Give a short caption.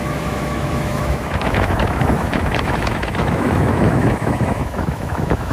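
Wind buffeting the microphone over the rushing water and engine noise of motorboats running at planing speed. Gusts and spray splashes come and go throughout.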